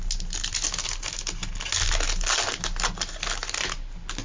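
Foil wrapper of a trading-card pack being torn open and crinkled in the hands, a run of crackling rustles with the loudest tears a little after one and a half seconds in.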